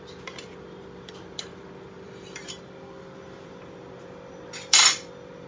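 A metal table knife against ceramic plates: a few light clicks, then a louder brief scrape about five seconds in, over a faint steady hum.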